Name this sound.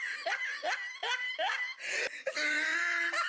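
laughter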